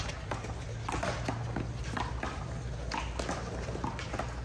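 One-wall handball rally: a small rubber ball slapped by gloved hands and rebounding off the wall and court, a dozen or so sharp smacks at irregular intervals.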